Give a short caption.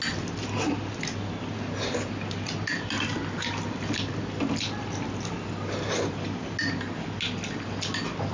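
Metal spoon clinking and scraping against a stainless-steel bowl and plate while eating, in irregular sharp clicks with a few louder clinks.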